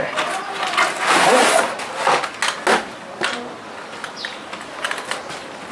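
Cardboard box being handled and a tripod in a black fabric carry bag slid out of it: rustling and scraping of cardboard and bag, with two sharp knocks about two and two and a half seconds in, then softer rustling of the bag.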